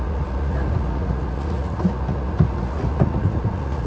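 Cabin noise of a Tama Monorail car running along its beam: a steady low rumble from the rubber-tyred train, with a few light knocks.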